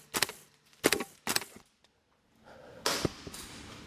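Airsoft KWA LM4 gas blowback rifle firing single shots: four or five sharp cracks in the first two seconds, then a noisier burst about three seconds in.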